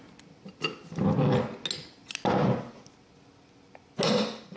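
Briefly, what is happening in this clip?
Steel wrench, socket and AN fitting clanking and scraping against each other and the hard tabletop as the fitting is loosened and lifted off: about six separate knocks and scrapes.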